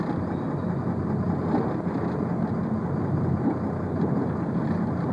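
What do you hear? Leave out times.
Steady rumble of a sport-fishing boat's engine running, mixed with wind and water noise.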